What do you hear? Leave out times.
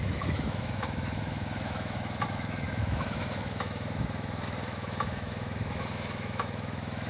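Small engine of a ride-on vegetable transplanter running steadily as the machine plants seedlings along a plastic-mulched bed, with scattered light clicks.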